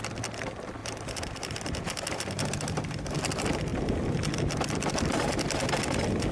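E-bike tyres crunching over gravel and sand on a dirt track, a dense crackling that grows louder past the middle, over a low steady hum and some wind on the microphone.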